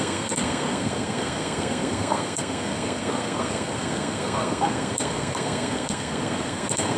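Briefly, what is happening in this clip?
Scattered faint, sharp clicks of a computer mouse and keyboard being worked, about a dozen, some in quick pairs, over near-silent room tone.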